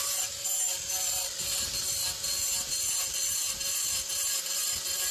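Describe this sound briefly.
Hand-held electric grinder running against a granite stair step, roughening a strip to make it anti-skid.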